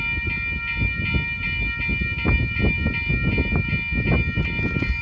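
Locomotive horn of an approaching freight train, heard from a distance as a steady chord of tones held through the whole stretch. Wind rumbles on the microphone underneath.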